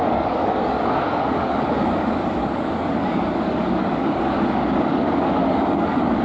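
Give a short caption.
A steady rushing noise of jet aircraft mixed with wind on the microphone.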